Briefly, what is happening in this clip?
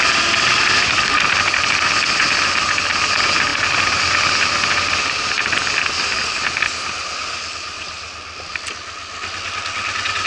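Honda Transalp's V-twin engine running as the motorcycle rides slowly through town.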